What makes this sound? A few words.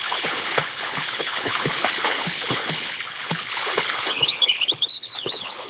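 splashing water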